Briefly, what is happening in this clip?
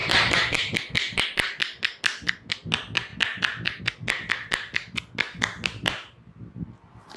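Hair cracking during a scalp massage: tufts of hair are gripped and tugged, giving a string of sharp snapping crackles, with fingers rubbing through the hair.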